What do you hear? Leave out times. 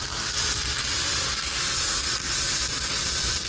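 MIG welding arc laying one long continuous bead on a billet aluminium engine block.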